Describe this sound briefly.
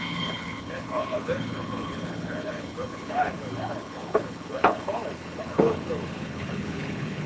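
Flight-line background noise.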